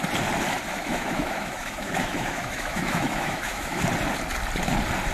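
Shallow floodwater splashing and sloshing steadily as several people wade through it, sweeping their hands through the water.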